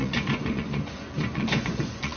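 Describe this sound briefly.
Wok stir-frying over a high gas flame: a steady burner rush and the hiss of rice frying in sauce, with a steel ladle clanking and scraping against the wok.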